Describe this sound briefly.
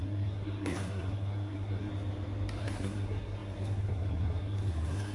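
Torn cardboard box scraping, creaking and knocking as a kitten climbs over it, in short scattered bursts.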